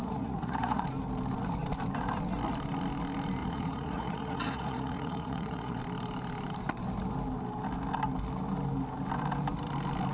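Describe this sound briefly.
Steady low rumble of road and wind noise picked up by an action camera mounted on a moving mountain bike, mixed with city car traffic.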